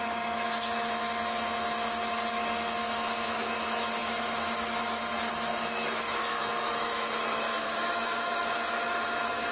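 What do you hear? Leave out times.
Radio-controlled model tug boat's motors running steadily in a bathtub of water: a continuous mechanical whine of several steady tones over a churning hiss.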